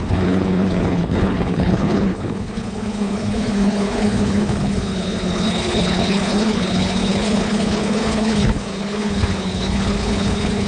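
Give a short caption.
The motor of the small aircraft carrying the camera, running with a steady hum that shifts slightly in pitch, over wind rushing on the microphone.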